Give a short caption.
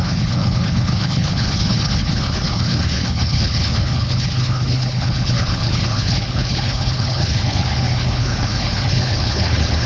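Diesel-electric locomotives of a slow BNSF freight train passing close by, their engines running with a steady, loud low drone.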